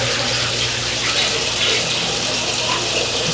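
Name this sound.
running water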